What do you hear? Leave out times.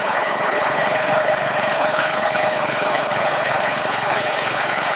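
Petrol-engined cultivator running steadily under load, its Laplosh vertical tines churning damp soil.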